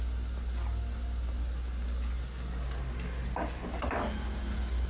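Washed, drained rice sizzling as it goes into hot butter and olive oil in a pot, then stirred with a bamboo spatula, with a couple of sharp scrapes about three and a half to four seconds in. A steady low hum runs underneath.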